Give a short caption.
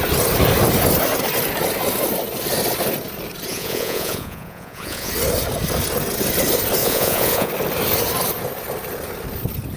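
Electric brushless motor of an Arrma Outcast 8S 1/5-scale RC truck whining up and down in pitch several times as it accelerates and lets off. The tyres churn and throw up sand, and there is wind rumble on the microphone.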